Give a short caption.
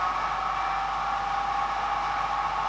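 Bachmann Class 158 model DMU's DCC sound decoder playing the diesel engine sound through its small speaker.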